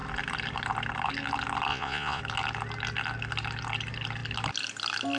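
Brewed coffee dripping steadily from a pour-over paper-filter dripper into a glass server, a quick patter of drops. Near the end, hot water is poured from a kettle onto the coffee grounds.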